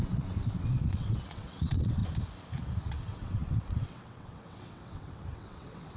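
Six sharp, evenly spaced clicks, about two and a half a second, over a low rumbling that dies down after about four seconds.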